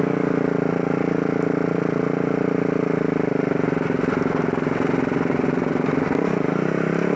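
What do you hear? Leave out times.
Enduro motorcycle engine running under way on a rough dirt trail, its pitch rising and falling with the throttle, with scattered knocks and clatter from the bike over the ground.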